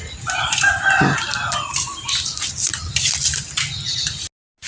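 A rooster crowing faintly in the distance: one drawn-out call starting about half a second in and lasting under two seconds, followed by a few soft clicks.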